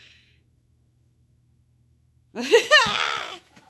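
A short, loud vocal cry about two-thirds of the way in, lasting about a second, its pitch rising and then wavering.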